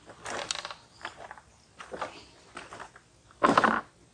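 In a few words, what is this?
footsteps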